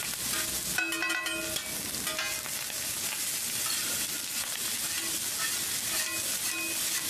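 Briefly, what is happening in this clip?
Egg and masala frying on a large flat griddle: a steady sizzle with frequent sharp metallic clanks and scrapes of metal spatulas chopping the egg and mixing it into rice.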